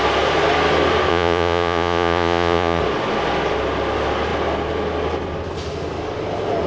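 Interior noise of a 2008 Orion VII NG CNG transit bus under way: its Cummins ISL-G inline-six natural-gas engine running with a steady low hum beneath road and tyre noise. The low engine tone dips briefly about halfway through.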